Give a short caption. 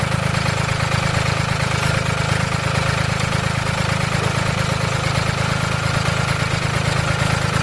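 Farm tractor engine idling steadily, a low even drone.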